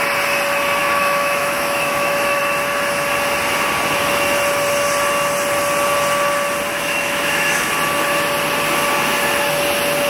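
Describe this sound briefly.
Boeing C-17 Globemaster III's four Pratt & Whitney F117 turbofan engines running through touchdown and rollout.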